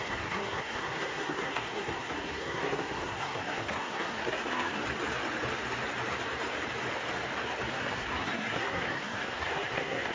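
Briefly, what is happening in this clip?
Water of a small rocky stream rushing steadily over a little fall between boulders, an even unbroken rush.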